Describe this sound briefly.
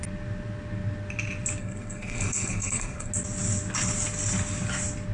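Small wire whisk stirring flour and raisins in a stainless steel bowl: a dry, scratchy scraping with sharp metallic clicks and clinks as the wires hit the bowl.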